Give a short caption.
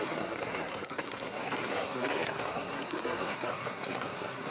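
Handling noise on an action camera's microphone: cloth or a hand rubbing over it with a steady rustle and many small scattered clicks and crackles.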